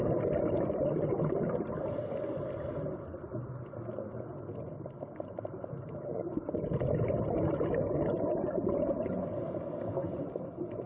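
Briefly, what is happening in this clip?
Scuba regulator breathing heard underwater.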